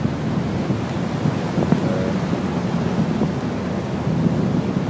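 Steady rush of water churned along the side of a moving passenger ferry, with wind blowing across the microphone.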